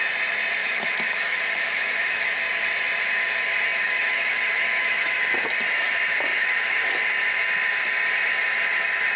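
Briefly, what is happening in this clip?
LokSound sound decoders in two Kato SD40-2 model diesel locomotives, playing their EMD prime-mover sound steadily.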